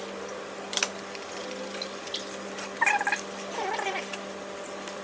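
A pet gives three short, high-pitched calls, each under half a second; the later two fall in pitch. A single sharp knock comes about half a second in, over a steady low hum.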